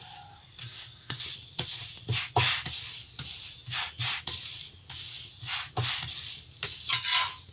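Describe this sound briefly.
Metal spatula scraping and pressing a palak paratha on a hot tawa in short, irregular strokes, with sizzling from the cooking and a few sharp clicks of metal on the griddle.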